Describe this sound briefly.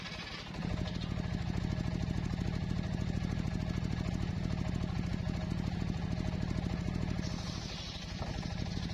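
Homemade circular saw bench with a large steel blade ripping an old mahogany log lengthwise.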